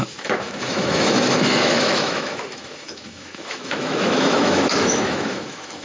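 Sliding blackboard panels being moved in their frame: two long sliding runs, each swelling and fading over about two seconds.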